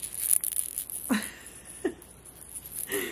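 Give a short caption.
The rattle of a Ryan & Rose Cutie Teether, a silicone bead baby teether, being shaken and handled as it comes out of its plastic pouch. A single click comes first.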